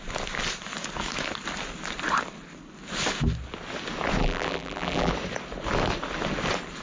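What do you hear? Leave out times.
Hiking boots scrambling over moss, twigs and splintered rotten wood.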